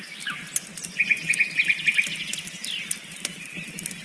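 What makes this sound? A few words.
birds and campfire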